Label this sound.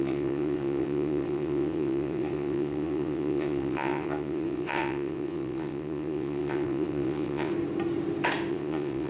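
pan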